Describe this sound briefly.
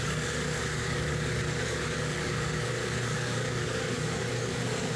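Electric rotary floor machine running steadily as its brush scrubs shampoo into a wet area rug: a constant motor hum with the scrub of the brush on the wet pile and a few small clicks.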